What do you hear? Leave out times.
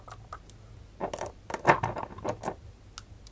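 Small glass jar being handled.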